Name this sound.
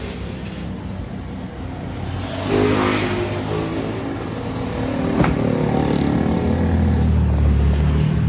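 vehicle engine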